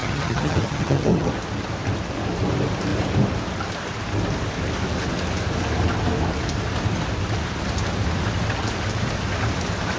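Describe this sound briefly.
Heavy thunderstorm.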